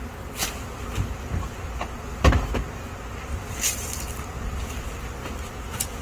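Honeybees buzzing steadily around a hive, with a few scattered knocks and clicks; the loudest is a thump about two and a half seconds in.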